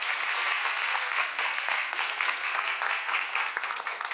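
Audience applauding steadily, the dense clapping stopping at the very end.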